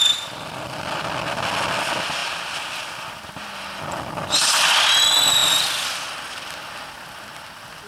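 Brothers Fireworks 'Dark Science' fountain firing. It opens with a sudden loud burst and a short whistle, then gives a steady hiss of sparks. A second loud whistling burst comes about four seconds in, then fades to a quieter hiss.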